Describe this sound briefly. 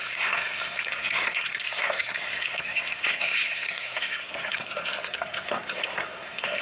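Small pieces of battered chicken deep-frying in a tiny pot of hot oil: a dense sizzle and crackle full of sharp pops.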